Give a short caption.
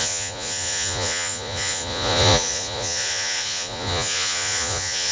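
Small belt sander running with a low motor hum as the flat of a steel knife blade is pressed against the moving belt to grind off rust.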